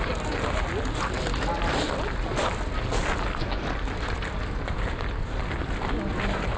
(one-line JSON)
{"title": "Athens, Acropolis - limestone", "date": "2015-11-06 11:30:00", "description": "(binaural) steps of tourists on a crushed limestone make a crunching sound. it's a very distinct sound for the Acropolis. a woman goes over the rope in the restricted area and gets spotted by one of the guards. (sony d50 + luhd pm-01bin)", "latitude": "37.97", "longitude": "23.73", "altitude": "141", "timezone": "Europe/Athens"}